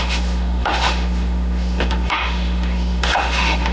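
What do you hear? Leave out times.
Chef's knife chopping celery stalks on a wooden cutting board.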